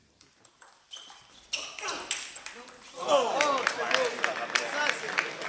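Table tennis ball clicking off bats and table in a rally, a few sparse ticks over a quiet hall. Then loud voices shouting, loudest from about three seconds in, with sharp clicks among them.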